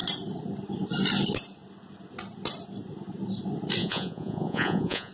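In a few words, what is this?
scissors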